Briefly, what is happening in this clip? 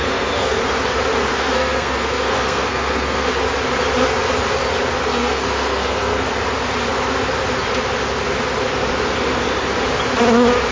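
Honey bees buzzing steadily around an open hive, the hum of a busy, active colony.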